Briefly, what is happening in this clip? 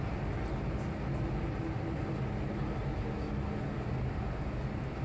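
Inside the cabin of an MTR M-Train electric metro train running at speed through a tunnel: a steady, even rumble of wheels and running gear with a constant low hum.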